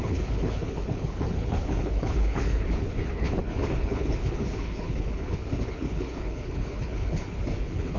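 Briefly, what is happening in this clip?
Passenger train running at speed: a steady rumble from the coaches, with wheels clattering over rail joints.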